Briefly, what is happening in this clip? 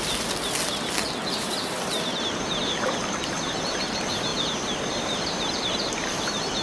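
Rainforest ambience: an even hiss with a thin, steady high whine and rapid, repeated chirping calls.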